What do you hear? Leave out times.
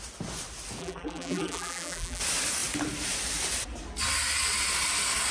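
Handling noise with a brief loud rustle.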